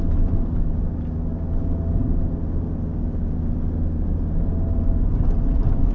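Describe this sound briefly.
Four-wheel drive's engine running under load as it pushes slowly through soft, deep sand, a steady drone.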